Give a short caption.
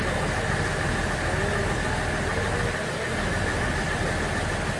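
Steady engine noise: an unbroken low rumble with a faint high whine, holding the same level throughout.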